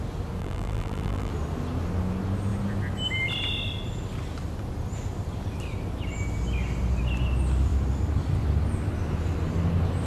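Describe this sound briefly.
Wood thrush singing.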